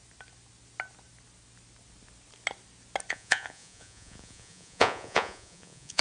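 Wooden spoon scraping and knocking against a plastic measuring jug and the cooking pot: a scatter of light clicks and taps, the loudest a few a little past the middle and near the end.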